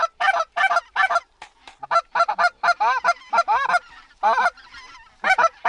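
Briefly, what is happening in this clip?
A flock of geese honking and calling as it comes in, a dense run of calls that breaks off now and then.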